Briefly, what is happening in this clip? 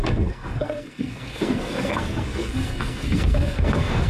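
Wind gusting on the microphone aboard a small boat at sea, with a few short knocks.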